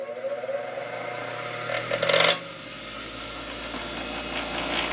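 Half-horsepower bench grinder switched on, its motor spinning up with a rising whine and then running steadily with a hum. There is a brief louder whirring rattle about two seconds in.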